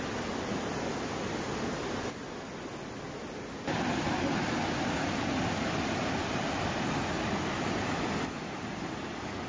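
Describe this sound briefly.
Small waterfall cascading over rocks into a shallow pool: a steady rush of water, with sudden jumps up and down in loudness several times.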